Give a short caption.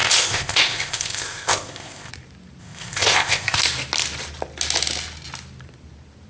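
Hands kneading and squeezing a large glossy clear slime mixed with glitter and small beads, making sticky crackling and squishing.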